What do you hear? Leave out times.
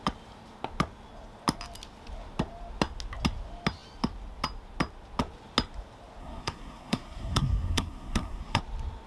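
Hatchet chopping a nectarine-wood fork blank held on a stump chopping block.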